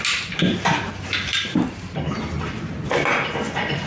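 Metal engine parts and hand tools clinking and knocking as components are taken off a diesel engine: a string of irregularly spaced sharp clinks.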